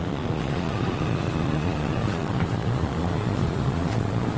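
Airbus A319 cabin ambience with the aircraft at a standstill: a steady low hum under an even hiss, with a couple of faint clicks.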